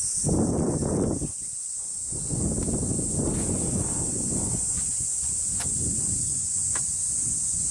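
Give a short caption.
Steady high-pitched buzzing of cicadas in summer woodland, with irregular bouts of low rumbling noise on the microphone.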